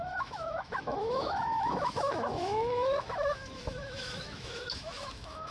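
Several hens clucking and calling, with drawn-out, wavering calls overlapping in the first few seconds, then quieter clucks. A single sharp click about five seconds in.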